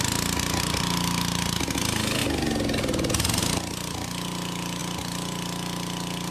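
Portable generator's 10-horsepower Briggs & Stratton engine running loud and steady, just started on fresh fuel after water was flushed out of its fuel system. About four seconds in it drops a little in level and settles into a smoother, even run.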